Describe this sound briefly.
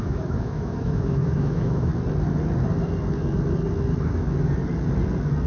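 Steady low rumble with a faint hum running through it.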